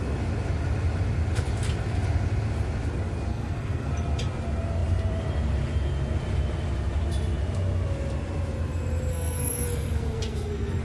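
Volvo B7TL bus's 7.3-litre D7C diesel and drivetrain heard from inside the cabin: a steady low rumble with a whine that falls in pitch over several seconds past the middle as the bus slows with a stop requested. A few light rattles come from the body.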